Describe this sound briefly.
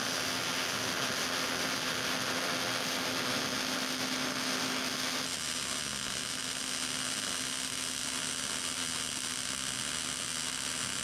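Wire-feed welder running beads on sheet steel, the arc giving a steady hiss.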